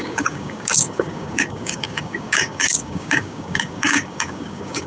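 Light, irregular clicks of metal tweezers picking diamond-painting drills out of a plastic tray, with drills tapping against the tray.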